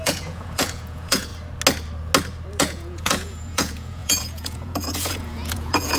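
Hand hammer striking a steel chisel held against the edge of a flagstone slab, dressing the stone: sharp, evenly spaced strikes about two a second, then a few lighter, irregular knocks near the end.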